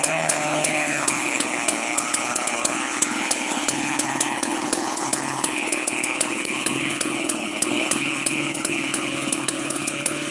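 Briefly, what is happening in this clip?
Vintage two-man chainsaw engine running, its speed rising and falling over and over as it works.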